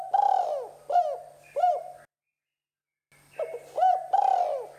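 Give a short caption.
Spotted dove cooing in two phrases of about five short, rising-and-falling coos each.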